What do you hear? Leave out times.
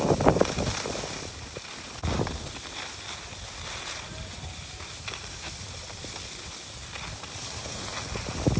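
Wind buffeting the microphone and the scraping hiss of edges sliding over packed snow during a run down a ski slope. It comes in loud surges several times.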